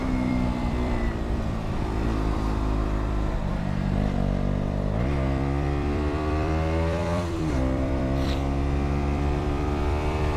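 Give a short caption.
KTM Duke 125's single-cylinder four-stroke engine through an aftermarket Mivv GP Pro exhaust, heard from the rider's seat under way.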